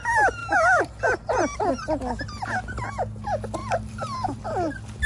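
Three-week-old yellow Labrador puppies whimpering and crying, a quick string of short, high, falling squeals, a few each second. The owner calls this typical of young puppies not yet sure of a new place.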